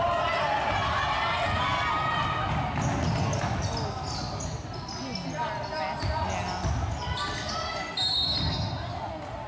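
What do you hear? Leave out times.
Crowd in an echoing school gym talking and calling out during a basketball game, with the basketball bouncing on the hardwood court.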